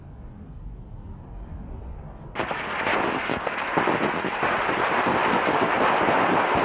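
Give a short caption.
Low rolling rumble of weapon impacts dying away.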